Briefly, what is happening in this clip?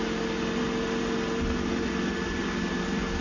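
iRobot Roomba J7+ robot vacuum running.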